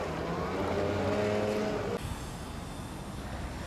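An engine running with a steady drone for about the first two seconds, ending abruptly; then wind noise on the microphone.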